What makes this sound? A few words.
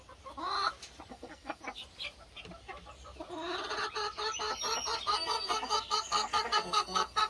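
chicken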